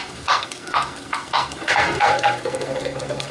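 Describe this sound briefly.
A spatula scraping and tapping against a plate and a nonstick pan as chopped garlic goes into hot oil and starts to fry.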